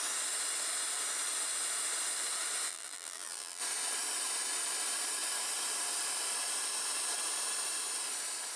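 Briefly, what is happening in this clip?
Handheld gas torch burning with a loud, steady hiss as its flame heats the steel compressor tank to flow solder into a rusted pinhole.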